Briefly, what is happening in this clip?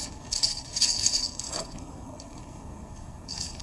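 A small redfish thrashing and splashing at the surface beside a kayak as it is scooped into a landing net.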